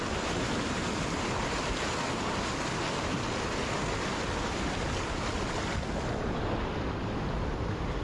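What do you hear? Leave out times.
High-tide surf rushing in and washing around posts and over the ground, a loud, steady churning of water, with wind buffeting the microphone.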